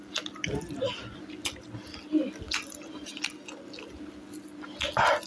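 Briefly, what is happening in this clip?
A person chewing smoked pork and rice with axone, close up: many small wet clicks and smacks from the mouth.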